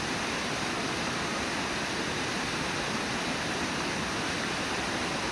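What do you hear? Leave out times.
Brooks River whitewater rushing steadily: an even, unbroken rush of water noise.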